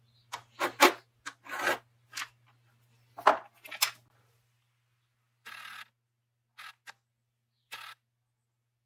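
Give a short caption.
Sharp clicks and taps of a thin steel wire coat hanger being handled on a plastic work mat.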